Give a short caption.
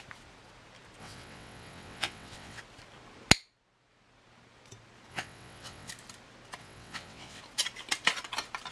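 Thin metal tear-strip band being peeled off a sealed ration tin.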